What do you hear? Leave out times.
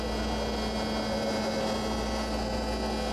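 BART train running at speed, heard from inside the car.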